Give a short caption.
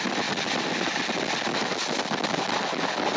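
A moving train heard from aboard: a loud, steady rushing and rumbling running noise with a dense crackle throughout.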